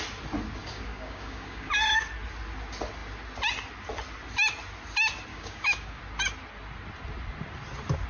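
Domestic cat in labour giving six short, high meows over about five seconds, the first a little longer than the rest. A brief rustle comes just before them, near the start.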